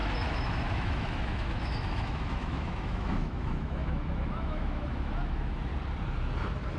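Busy street traffic dominated by the low, steady running of a diesel chicken bus (a converted school bus) close by, with faint voices in the background.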